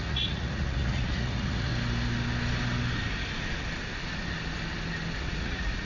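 Traffic and taxi engine noise heard from inside the cabin: a steady low engine hum over road noise, with the hum dropping away about two and a half seconds in.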